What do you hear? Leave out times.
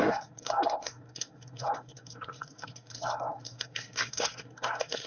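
Foil trading-card pack being crinkled and torn open by hand.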